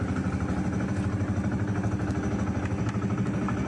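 Outrigger fishing boat's engine running steadily, heard close up from on board, with a fast, even pulse.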